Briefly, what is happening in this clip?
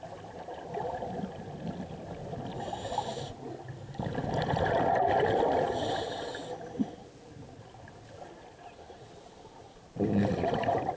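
Scuba diver breathing through a regulator underwater: long bursts of exhaled bubbles gurgling and rushing, separated by quieter pauses.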